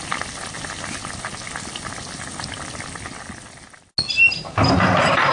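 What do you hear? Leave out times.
A wok of fish curry bubbling at a simmer, a faint steady hiss.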